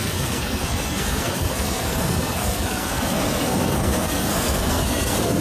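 Ocean surf breaking and washing up a sandy beach: a steady rush of foaming water that swells louder in the second half as a wave comes in, with wind rumbling on the microphone.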